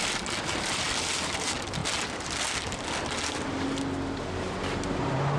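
City street noise: passing traffic and wind on the microphone, with scattered rustling and handling noise in the first few seconds and a low engine hum near the end.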